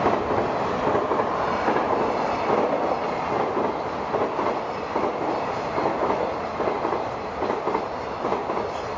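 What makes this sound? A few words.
freight train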